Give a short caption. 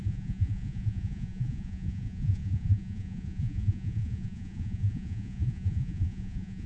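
John Deere S670 combine's diesel engine and threshing machinery running steadily under load while harvesting corn, heard from inside the cab as an even low drone.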